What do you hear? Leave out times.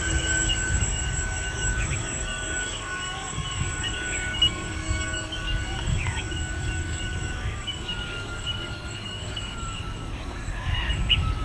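Twin-engine RC model floatplane's motors and propellers, a steady thin whine overhead. The pitch drops in a few small steps as the plane comes down low to land.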